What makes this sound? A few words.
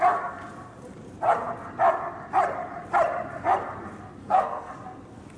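dog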